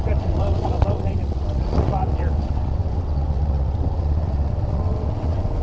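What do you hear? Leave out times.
Gator utility vehicle's engine running steadily as it drives slowly along a rough woodland trail, heard from the seat, with a few sharp clicks and knocks from the ride.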